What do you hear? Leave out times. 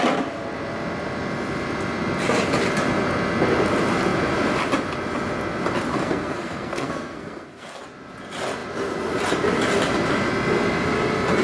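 Siemens Taurus ES64U4 electric locomotive (ÖBB class 1216) standing and running: a steady rough whir and rush from its machinery, swelling and easing a few times.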